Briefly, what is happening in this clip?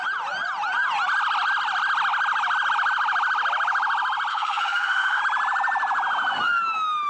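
Sirens of emergency vehicles responding in convoy.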